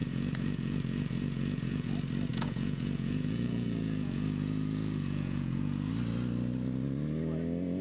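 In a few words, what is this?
motorcycle engine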